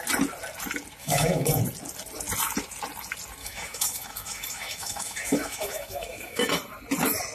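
A steel spoon stirs thick curry in an aluminium pot, with soft wet sloshing and light clinks against the pot. Near the end, the aluminium lid is set on the pot with a sharp metallic clank, the loudest sound, followed by a smaller knock.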